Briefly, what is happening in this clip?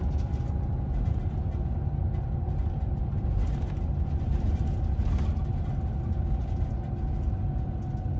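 Scania Irizar Intercentury coach-bus heard from inside the passenger cabin while driving: a steady low engine and road rumble.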